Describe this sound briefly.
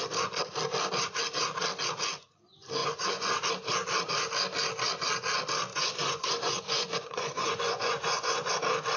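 Flat hand file rasping across the edge of a small rusty steel knife blade, stroke after stroke.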